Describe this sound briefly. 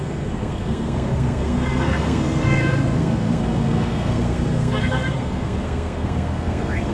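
Steady city street traffic noise with several short car horn beeps.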